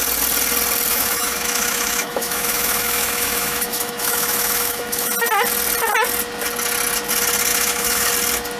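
Fine sandpaper rubbing by hand on the copper commutator of a small Federal Model 17 lightbar motor's armature, cleaning rust and dirt from the plates. Two short squeaks stand out a little past halfway.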